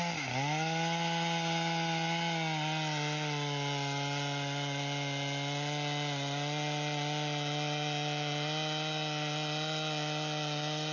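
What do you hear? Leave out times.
Large professional two-stroke chainsaw cutting trembesi wood.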